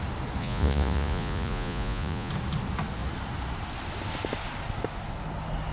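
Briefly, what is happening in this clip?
Steady parking-garage background noise coming in through the open elevator doors, with a few short sharp clicks and knocks scattered through it.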